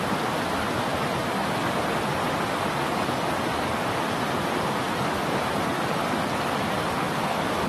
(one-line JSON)
{"title": "種瓜坑溪, 種瓜路桃米里, Puli Township - Stream sound", "date": "2016-04-21 11:39:00", "description": "Faced with streams\nZoom H2n MS+ XY", "latitude": "23.95", "longitude": "120.91", "altitude": "576", "timezone": "Asia/Taipei"}